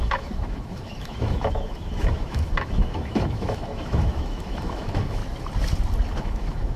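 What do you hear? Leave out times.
Wind buffeting the microphone and sea water slapping around a small open boat, with a few short knocks and splashes.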